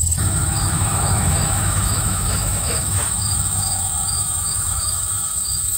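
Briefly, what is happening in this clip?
Insects trilling steadily at a high pitch.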